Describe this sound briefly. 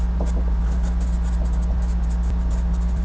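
Marker pen writing on large paper sheets fixed to a wall: a steady run of short scratchy strokes with a few sharper taps, over a steady low hum.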